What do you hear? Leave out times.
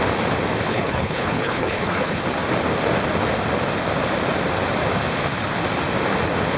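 Steady rushing noise of a vehicle driving at speed: wind and road noise on the microphone, with a faint steady high whine.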